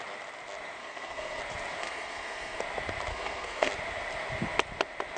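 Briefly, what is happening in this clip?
Steady wind hiss on the microphone, with a few sharp wooden clicks and taps from a knife worked against a willow fireboard.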